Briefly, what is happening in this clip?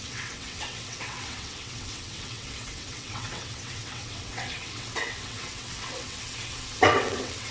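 Food sizzling as it fries in hot oil in a pan on a gas stove, with the scrape and clink of a metal spatula stirring in the pan.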